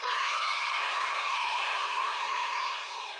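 A group of children cheering and shouting together in one long sustained cheer, fading away near the end.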